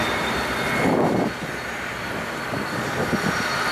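Diesel-electric locomotive engine running steadily as the locomotive approaches slowly at the head of a passenger train, with a brief louder rush of noise about a second in.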